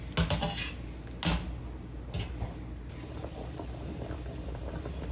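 Stainless steel saucepan of water at a rolling boil with ricotta gnocchi cooking in it, bubbling steadily as the gnocchi rise to the surface. Sharp knocks cut in about half a second in and again about one and a half seconds in, with a smaller one a little later.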